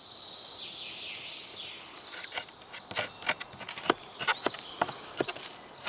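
A large fixed-blade knife cutting into the top of a wooden stump, a run of sharp, irregular knocks about three a second starting a couple of seconds in. Before them, birds chirp faintly in the woods.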